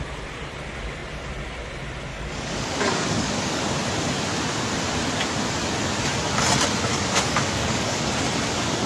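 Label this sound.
floodwater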